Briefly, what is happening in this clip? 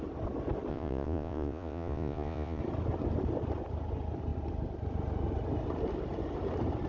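A vehicle's engine running steadily while travelling along a road, with road and wind noise mixed in.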